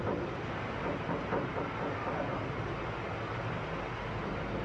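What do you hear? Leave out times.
Steady hum of a busy indoor shopping mall with distant voices.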